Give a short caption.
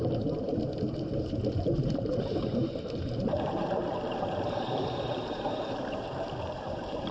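Underwater noise picked up through a camera housing: a scuba diver's exhaled bubbles rumbling and crackling steadily.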